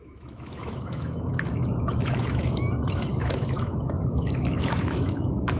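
Double-bladed kayak paddle stroking through calm sea water, with drips and trickles running off the blades. The strokes start about half a second in and grow louder over the first two seconds.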